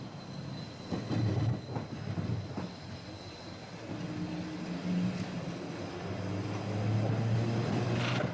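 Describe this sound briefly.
Leeds double-deck electric tram no. 180 running over pointwork and past, its wheels clacking over the points and rail joints.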